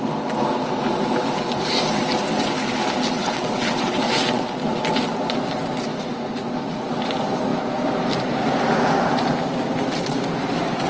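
A 2006 Lexus GS430's 4.3-litre V8 running at low speed as the car pulls away slowly, a steady engine note with a few faint clicks over it.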